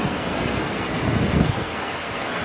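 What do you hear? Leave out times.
Steady room noise of a hall with an open lecture microphone.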